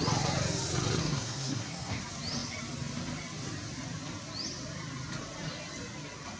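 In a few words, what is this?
vehicle engine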